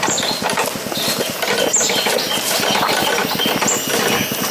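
Footsteps and light rustling and rattling on a dirt path, with short high chirps recurring about every two seconds.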